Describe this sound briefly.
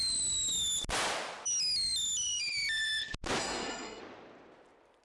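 Paper-wrapped Whistling Thunder firecracker going off.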